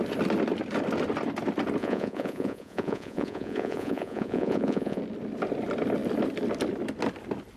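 Greenworks electric lawn mower running and being pushed through dense weeds and dandelions, a loud choppy clatter of many short knocks as stems hit the blade; it stops near the end.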